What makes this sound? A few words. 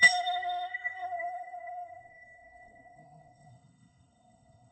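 singing bowl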